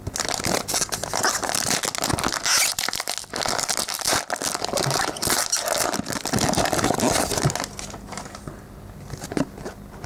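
Shiny plastic wrapper of a trading card pack crinkling and tearing as it is ripped open and pulled off the cards, for about eight seconds; then it goes quiet apart from a few soft taps.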